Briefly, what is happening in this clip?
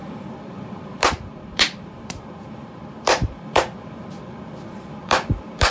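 Hand claps, sharp and loud, in three pairs.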